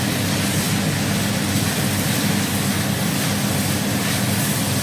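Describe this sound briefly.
Fried rice being stir-fried in a nonstick wok on an induction cooktop, under a steady hum and hiss like a running fan.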